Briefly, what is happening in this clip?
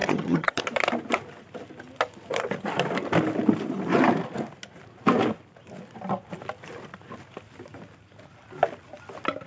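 Empty plastic drink bottles and plastic litter crackling, clicking and knocking together as they are picked up and handled, in irregular bursts.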